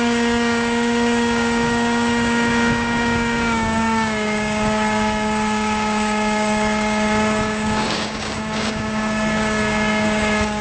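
Motor of a Wild Hawk RC airplane running at a steady high pitch, heard from a camera on board with wind rushing past the microphone. The pitch steps down slightly about three and a half seconds in, and near the end the motor winds down quickly, leaving wind noise.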